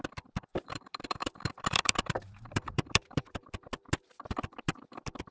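Light tapping that drives a small part onto a van's driveshaft: a fast, uneven run of short sharp knocks, several a second.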